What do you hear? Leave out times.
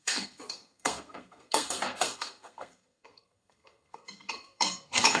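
Hand ratchet with a 7/16 socket clicking in short bursts of rapid clicks as engine mounting bolts are run in and snugged, with metal tool clinks.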